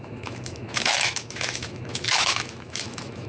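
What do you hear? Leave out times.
Metallic foil wrapping paper crinkling and rustling in irregular bursts as it is handled and folded.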